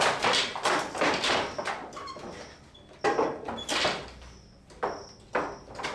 Bukoto, Kampala, Uganda - loom
room with men working on handlooms, recorded with a zoom h2, using 2channelsurround mode